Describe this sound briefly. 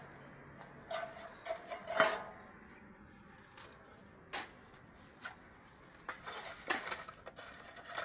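A steel shovel scraping and scooping concrete mix off a concrete floor and knocking against a metal hollow-block mold, in sharp, irregular scrapes and clanks.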